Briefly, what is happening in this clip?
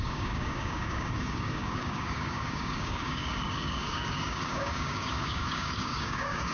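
Steady outdoor background noise, with a few faint short chirps now and then.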